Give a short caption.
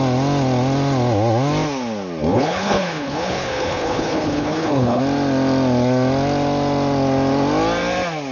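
Two-stroke petrol chainsaw running at high revs through wood, its engine pitch wavering as the chain loads up in the cut.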